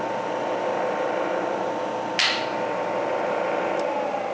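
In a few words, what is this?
milling machine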